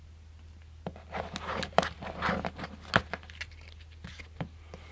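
Trading cards in clear plastic holders being handled and set down: a few seconds of rustling and scraping with several sharp plastic clicks, over a faint low hum.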